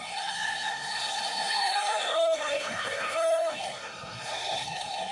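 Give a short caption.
Twin electric ducted fans of a Freewing Su-35 RC jet (5-blade rotors, 2600kv motors on 6S) screaming in flight.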